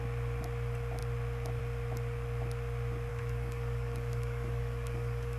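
A steady hum with a constant mid-pitched tone above it and faint scattered ticks.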